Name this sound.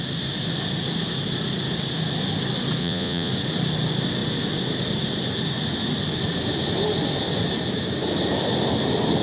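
insects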